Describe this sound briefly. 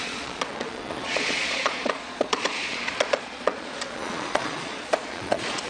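Screwdriver work on a plastic ride-on toy buggy body: repeated clicks and knocks of the tool and hard plastic parts.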